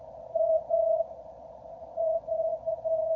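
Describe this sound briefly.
A Morse code (CW) signal received on 40 metres by a QRP Labs QCX transceiver. It is a single steady-pitched tone keyed in dits and dahs over the hiss of the receiver's narrow CW filter.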